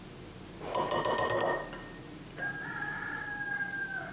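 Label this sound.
spoon and jar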